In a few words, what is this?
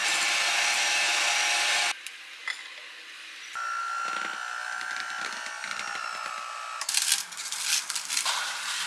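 hand mixer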